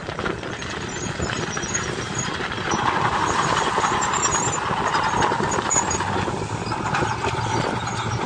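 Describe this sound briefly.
Diesel dump trucks running while tipping soil, their engines and hydraulic hoists working as the beds are raised.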